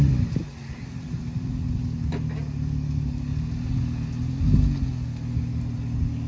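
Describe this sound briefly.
An off-road 4x4's engine running at low speed.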